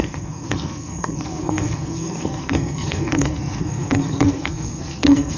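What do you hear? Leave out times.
Insects chirring steadily at a high pitch.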